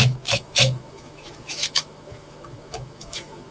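Short scratchy strokes of a Velcro brush raked through a fly's body fibres, four quick ones in the first second, followed by a few faint ticks of fingers handling the fly.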